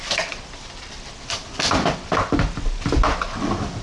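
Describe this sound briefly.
A plastic Nerf blaster and its cardboard box being handled while the blaster is taken out of the packaging: scattered rustles and knocks.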